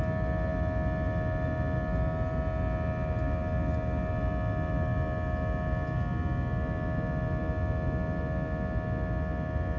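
Airliner's turbofan engines heard from inside the cabin during the climb after takeoff: a steady low rumble with several steady whining tones over it.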